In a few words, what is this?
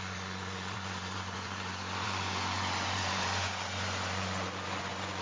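military vehicle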